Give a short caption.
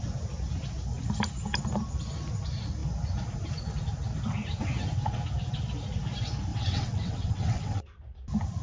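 Baby macaques eating corn.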